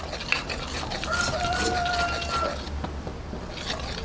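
Wire whisk stirring dry rice flour and baking powder in a stainless steel bowl: a steady scraping rustle with small clicks of the wires against the metal. A steady tone sounds for about a second and a half in the middle.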